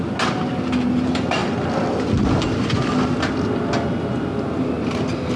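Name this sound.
excavator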